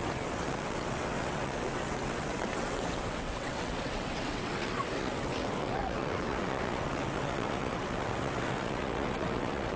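Steady loud rushing of dam water, with wind buffeting the microphone.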